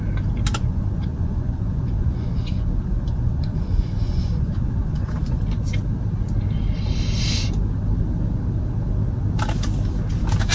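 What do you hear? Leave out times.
Steady low rumble of a car idling, heard from inside the cabin, with faint mouth and spoon clicks from someone eating a thick milkshake.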